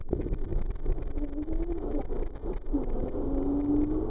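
Water rushing and rumbling through an enclosed plastic tube water slide as a rider slides down it. Two long held tones sound over the rush in the second half.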